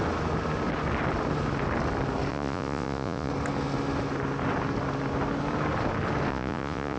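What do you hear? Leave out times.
Snowmobile engine running at about 4,000 to 5,000 rpm.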